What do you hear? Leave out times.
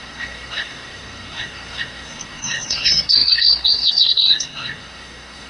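Sparrow chirping: a few faint short chirps.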